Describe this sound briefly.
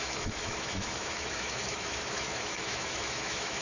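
Chicken pieces sizzling in a stainless steel pan: a steady frying hiss.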